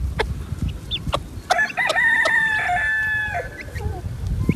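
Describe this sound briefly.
Brahma chicks peeping in short high cheeps while their hen clucks.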